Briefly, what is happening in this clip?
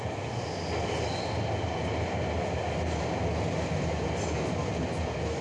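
Beijing Subway train running, heard from inside the carriage: a steady low rumble of wheels and traction motors with rattling.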